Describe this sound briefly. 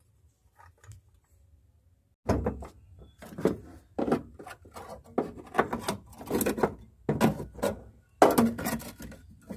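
Rusted sheet metal of a car's body mount being knocked and pried away with a hand tool: irregular knocks and scrapes.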